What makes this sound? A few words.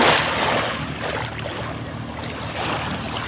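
waves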